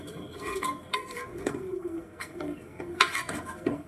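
A metal spoon stirring and folding par-cooked rice into vegetable masala in an aluminium pot, scraping through the rice and knocking against the pot's sides with a few short ringing clinks. This is the rice being mixed into the gravy for vegetable biryani.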